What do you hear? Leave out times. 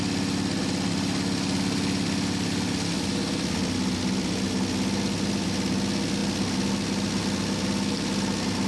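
1974 Toyota Corolla's four-cylinder carburetted engine idling steadily with the hood open.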